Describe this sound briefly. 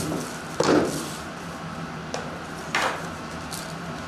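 Handling of a cardboard trading-card hobby box, with a series of short knocks and taps as it is set down and its lid opened.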